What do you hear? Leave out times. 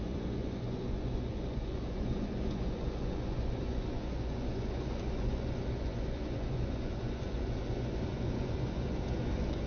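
Semi truck's diesel engine running at highway speed, heard from inside the cab as a steady low drone with road noise.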